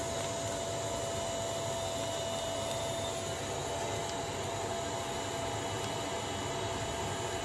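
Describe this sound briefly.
Vacuum cleaner switched on and running steadily with a constant whine, sucking the air out of a vacuum storage bag of clothes through its hose.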